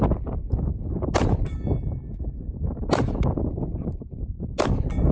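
Four handgun shots fired at a steady pace about a second and a half apart, with steel targets ringing after the shots. Wind rumbles on the microphone throughout.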